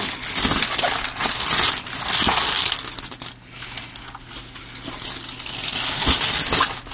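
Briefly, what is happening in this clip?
Clear plastic film on a rolled diamond painting canvas crinkling and rustling as it is handled and slid along.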